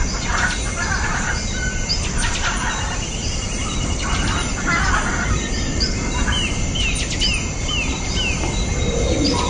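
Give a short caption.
Birds chirping and calling over a steady high-pitched insect drone and a low background rumble.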